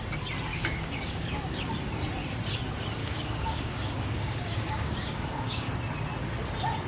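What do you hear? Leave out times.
Small birds chirping in short calls at irregular intervals over a steady low background noise, with soft water sounds of octopus being washed by hand in a metal basin.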